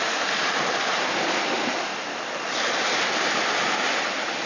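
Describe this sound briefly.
Sea waves breaking on a sandy beach.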